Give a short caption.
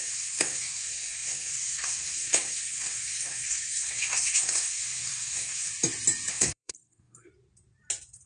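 Beef steaks sizzling in a frying pan: a steady hiss with scattered sharp pops and spits.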